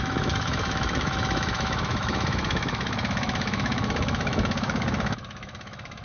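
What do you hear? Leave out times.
Single-cylinder diesel engine of a two-wheel walking tractor running in a rapid, steady chug while it hauls a loaded trailer of rice sacks through mud.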